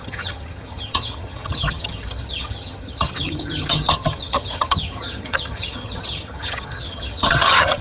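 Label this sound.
birds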